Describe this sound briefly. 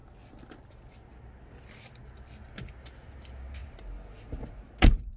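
Clicks, knocks and rattles inside a stopped car, over a low steady hum.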